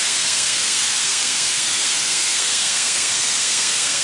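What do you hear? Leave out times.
HTTP-3A stage-2 hydrogen-peroxide/thermoplastic hybrid rocket engine, a cluster of four nozzles, firing in a vertical hot-fire test: a loud, steady hissing roar of exhaust.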